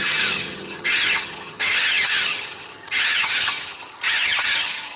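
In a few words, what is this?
electric drill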